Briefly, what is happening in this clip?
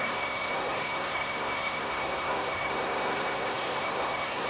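Corded electric pet clippers running steadily as they trim a Yorkshire terrier's coat, an unbroken whirring noise with a constant high whine.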